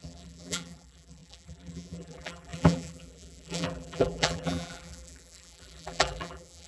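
A glass baking dish being slid out of an oven on its wire rack, with scattered clinks and knocks of dish and rack, the loudest about two and a half seconds in, over a faint hiss.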